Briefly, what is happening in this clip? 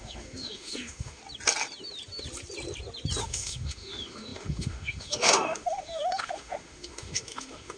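A chicken calling.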